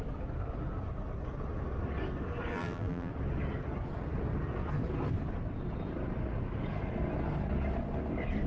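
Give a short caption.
Steady city traffic noise heard while riding through it.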